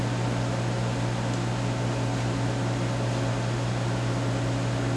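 Steady drone of laboratory machines running: a constant low hum with an even hiss over it.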